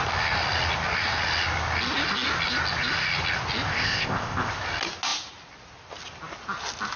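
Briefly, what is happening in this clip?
Birds calling in a dense, chattering run, with a low hum underneath.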